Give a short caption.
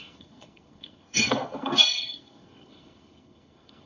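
Metal fork clinking and scraping against a foil pot-pie tin and a plate: a few light clicks.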